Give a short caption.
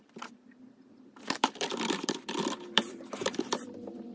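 Typing and rustling at a computer desk.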